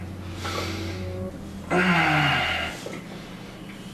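A man's strained, breathy exhale with a groan of effort while lifting dumbbells, loudest about two seconds in and lasting about a second, with a fainter breath before it.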